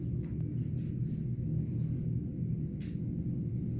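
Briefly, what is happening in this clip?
A steady low hum made of several even tones, with a few faint light clicks.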